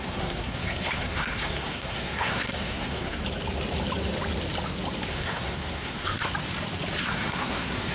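Shallow muddy water sloshing and splashing as a person wades and moves in it, with a handful of short splashes over a steady trickle of water.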